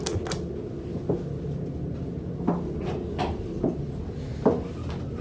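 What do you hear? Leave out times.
Elevator doors sliding.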